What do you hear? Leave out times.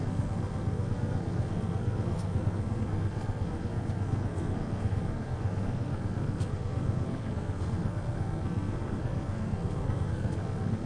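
A parked semi truck's diesel engine idling steadily, a constant low hum heard from inside the cab.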